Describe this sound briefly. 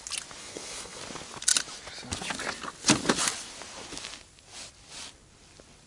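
A plastic ice-fishing seat box being handled: a few sharp knocks and clatters over rustling.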